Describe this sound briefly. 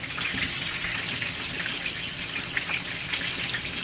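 Kitchen tap running onto dishes being hand-washed in a stainless steel sink: a steady hiss of splashing water.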